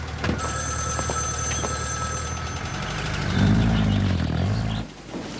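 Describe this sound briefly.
Street traffic with a motor vehicle's engine running.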